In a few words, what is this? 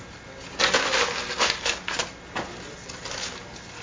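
handling noise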